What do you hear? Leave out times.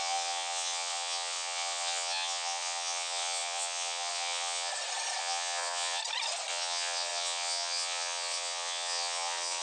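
Utensils knocking and scraping against a pot as a cap is stirred in a dye bath, in a few short clusters of clicks over a steady, thin-sounding hiss.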